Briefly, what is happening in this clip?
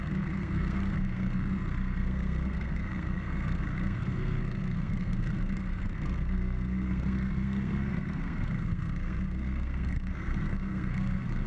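BMW R1200GS motorcycle's boxer-twin engine running steadily while riding, mixed with a continuous rush of wind and road noise.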